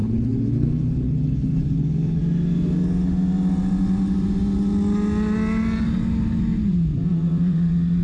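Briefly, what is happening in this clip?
Yamaha R6 sport bike inline-four engine revving and pulling away.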